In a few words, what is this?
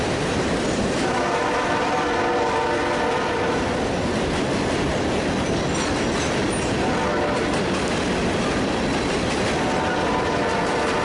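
freight train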